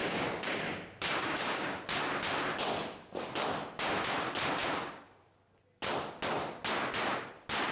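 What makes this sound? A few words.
pistol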